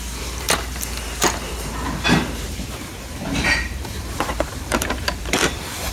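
A few scattered soft clicks and taps from plastic LEGO pieces and the phone being handled, the sharpest near the end.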